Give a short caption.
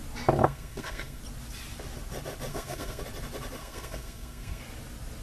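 Graphite pencil scratching and rubbing on drawing paper in short scattered strokes.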